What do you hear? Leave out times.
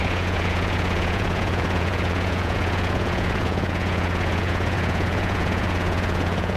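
Robinson R22 helicopter in steady flight: the constant loud drone of its engine and two-bladed rotor, with an even rushing hiss of airflow over it.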